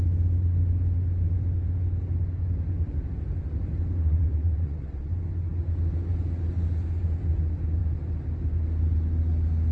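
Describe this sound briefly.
Car engine and road noise heard from inside the cabin while driving on a highway: a steady low drone with a faint engine hum, dipping briefly a few times.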